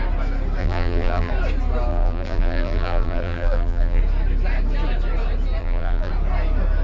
Oslo, Boat 91, Aker brygge to Dronningen
Norway, Oslo, boat, sea, binaural